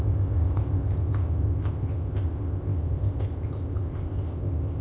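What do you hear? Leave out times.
Wet chewing and slurping from the spoon, with a few faint small clicks of a spoon against a bowl, over a steady low electrical hum.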